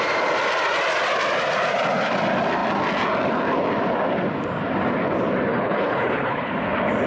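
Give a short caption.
Loud fighter jet engine noise: a high whine that wavers and glides in pitch over a dense rush.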